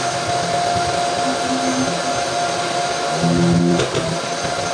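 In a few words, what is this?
power tool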